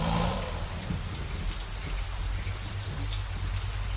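Steady rain falling over a constant low rumble, swelling briefly in the first second.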